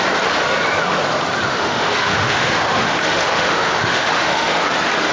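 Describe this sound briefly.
Steady rushing background noise, with no clear animal call.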